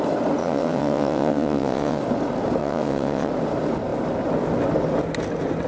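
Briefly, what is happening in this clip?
Ziesel tracked electric off-road wheelchair driving over gravel: a steady rolling noise from its crawler tracks on the stones, with scattered small clicks.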